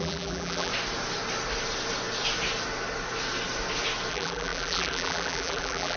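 Shower running: a steady spray of water falling.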